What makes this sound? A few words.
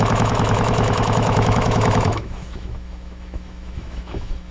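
sewing machine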